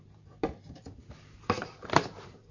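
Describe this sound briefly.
Plastic packaging bags crinkling and small phone accessories clicking and knocking as they are handled in and around a cardboard phone box, in scattered short bursts.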